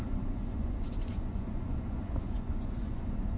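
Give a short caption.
Steady low engine rumble heard from inside a vehicle cab.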